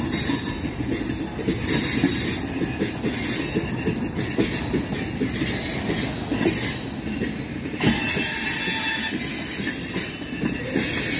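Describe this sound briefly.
Freight train tank cars rolling past close by: a steady rumble and clatter of steel wheels on the rails, with a high wheel squeal at times.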